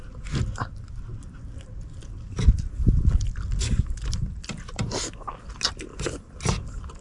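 Close-up eating sounds: chewing, with irregular clicks and scrapes of a spoon and fork on a plastic plate, the sharpest click a little under three seconds in.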